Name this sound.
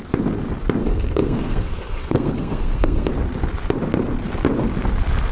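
fireworks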